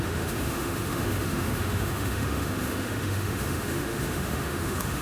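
Moo ping pork skewers sizzling on a street grill, a steady crackling hiss over a steady low rumble.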